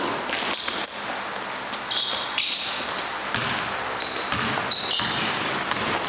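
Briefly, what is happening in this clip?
Indoor basketball game: the ball bouncing on the court, repeated thuds, and many short high-pitched squeaks of sneakers on the gym floor. Occasional shouts from players ring out in the echoing hall.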